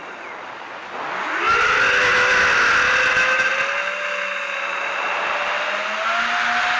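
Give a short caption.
FPV quadcopter's electric motors and propellers.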